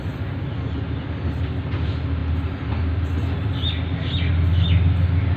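Steady low rumble of a diesel-electric locomotive that grows louder from about halfway as the oncoming train approaches. A few short bird chirps sound about three and a half seconds in.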